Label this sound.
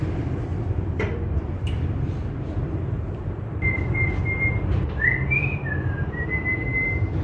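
whistling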